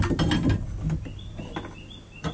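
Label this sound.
handling noise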